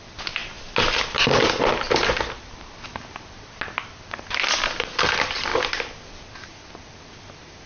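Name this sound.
plastic packaging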